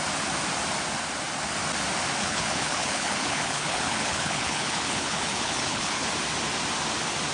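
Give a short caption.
Steady rushing of white water from the Nunobiki Falls cascading over rock, dipping briefly in level a few times.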